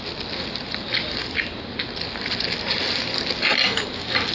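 Disposable plastic glove crinkling and rustling as it handles food, with a few short clicks and one louder crackle about three and a half seconds in.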